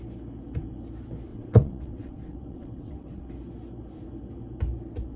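Hands pressing and rubbing pie dough on a floured wooden cutting board: soft rubbing noise with a few sharp knocks, the loudest about one and a half seconds in, over a steady low hum.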